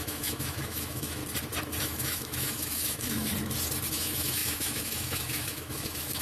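A table knife spreading mustard on a slice of bread: a run of faint, short scrapes over a low steady hum.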